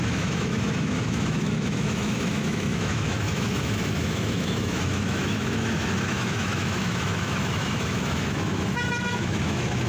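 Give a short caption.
Honda CB125 motorcycle riding in slow city traffic: steady engine and road noise.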